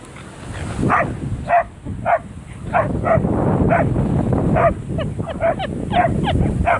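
Dogs barking and yipping in rough play: a quick run of short barks, about two a second, starting about a second in.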